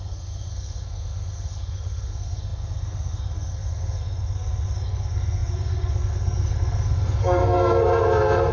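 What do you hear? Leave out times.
Approaching diesel freight train sounding its multi-chime air horn.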